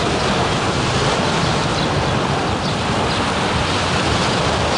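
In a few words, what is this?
ocean waves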